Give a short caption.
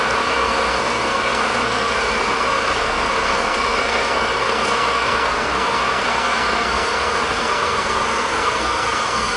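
Martin metal lathe's spindle running at 1500 RPM during a turning pass on a small part: a loud, steady machine whine made of several fixed tones.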